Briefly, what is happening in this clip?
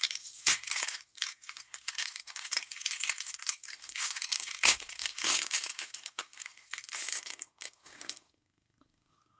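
Foil wrapper of a Pokémon trading card booster pack crinkling and tearing open by hand, with two louder rips along the way.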